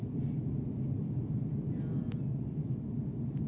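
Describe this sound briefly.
Jet airliner cabin noise during the climb: the engines and the rushing air heard from a window seat as a loud, steady low rumble.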